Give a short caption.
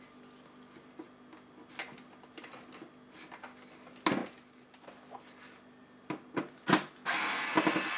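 Scattered clicks and taps of plastic laptop parts and tools being handled.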